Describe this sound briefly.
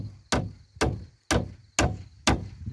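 Hammer driving nails into a timber frame.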